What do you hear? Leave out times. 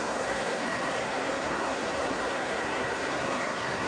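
Handheld hair dryer running steadily, blowing air, with a thin steady high tone over the even rush of air.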